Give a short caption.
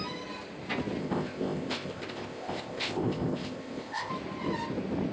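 Passenger car rolling over the track, heard from its vestibule.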